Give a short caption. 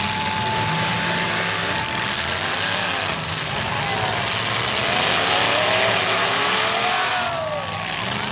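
Several demolition derby trucks' engines revving and running hard as they drive around a dirt arena, their pitch rising and falling throughout over the crowd's noise.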